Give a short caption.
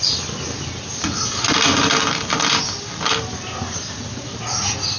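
Wire-mesh frying strainer clattering against the metal kadai and plate as fried soybean pieces are lifted out of the oil and tipped off.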